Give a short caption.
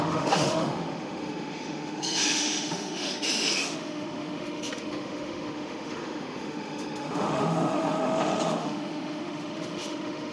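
A semi-automatic can seamer running with a steady hum, sealing easy-open lids onto metal bowls.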